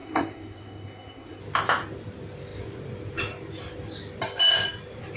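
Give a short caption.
Stainless steel kitchen bowl and utensils being handled and set down on a counter: scattered light clinks and knocks.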